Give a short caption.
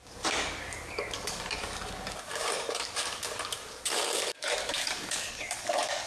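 Hand tools and car parts being worked on: irregular mechanical clicking and clattering, with a few louder scraping bursts.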